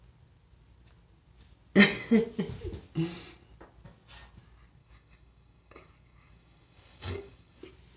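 A person's brief vocal sounds, not words: a loud burst with sliding pitch about two seconds in lasting about a second and a half, and a short one near the end, over quiet room tone.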